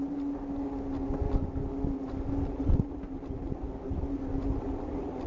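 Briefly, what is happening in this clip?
A bike rolling along a paved street, with a steady hum that eases off briefly a couple of times and low thumps and rattles from the road.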